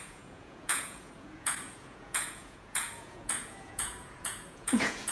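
A run of about ten short, ringing pings, like a small hard object struck repeatedly, coming gradually faster.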